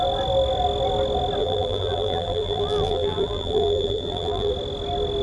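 Several held droning tones that waver slowly in pitch, layered under a steady high-pitched whine.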